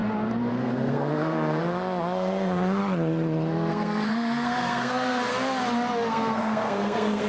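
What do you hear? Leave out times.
Autocross race car engines revving hard on a dirt track, their pitch rising and falling again and again as the cars accelerate and lift for the corners.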